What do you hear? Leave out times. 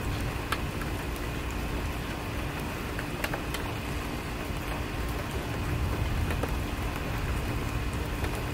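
Steady rain falling.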